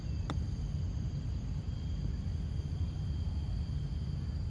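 A golf wedge striking the ball on a chip shot: one sharp click about half a second in, over a steady low background rumble.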